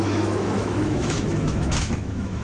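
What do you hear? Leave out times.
Ghost train ride car rolling along its track with a steady low rumble and scattered knocks.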